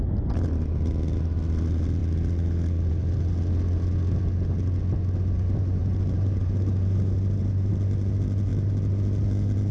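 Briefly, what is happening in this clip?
Motorcycle engine running steadily at cruising speed, with a constant rush of wind noise.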